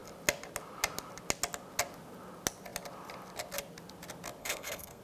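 Thin steel valve shims of a dirt-bike rear shock's compression stack clicking lightly against each other and the shaft as they are slid on one at a time by hand: a scattered run of short, sharp metallic clicks, a few a second.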